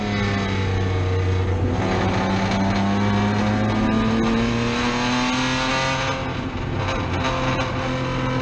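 Race car engine heard from inside the cockpit, pulling hard under acceleration. There is a gear change about two seconds in, the pitch then climbs steadily for several seconds, and around seven seconds the sound dips briefly as the throttle comes off.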